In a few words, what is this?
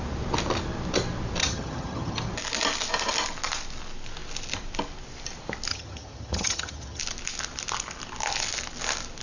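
bread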